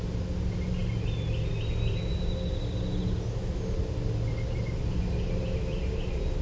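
Songbirds singing: two bursts of short repeated phrases and a brief high trill, over a steady low hum.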